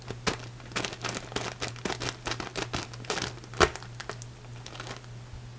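The plastic wrapper of an instant ramen packet crinkling as a hand squeezes the packet, crushing the dry noodle block inside, in a quick run of crackles. The loudest crackle comes about four seconds in, and the crackles stop about five seconds in.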